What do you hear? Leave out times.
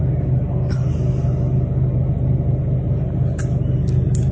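Steady low rumble of a car on the move, an even engine and road drone.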